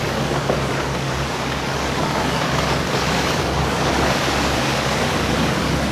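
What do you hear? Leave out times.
Outboard-powered center-console boats, Boston Whalers among them, running past at speed through rough water: a steady low engine drone under the rush of spray and wake, with wind on the microphone.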